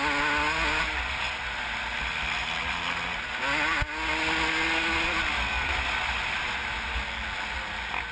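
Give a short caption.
Motocross bike engine revving hard on the track, the pitch climbing and dropping again and again as the rider shifts, with brief easings of the throttle. A steady low wind rumble sits on the microphone.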